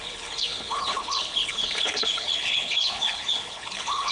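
Small birds chirping in short high notes, with a quick run of repeated notes in the middle, while a chicken clucks twice in short runs of three lower notes, about a second in and near the end. A single sharp click about two seconds in.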